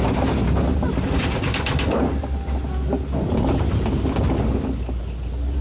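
Safari ride truck on the move, with a steady low rumble and a short spell of rattling and clattering about one and a half seconds in.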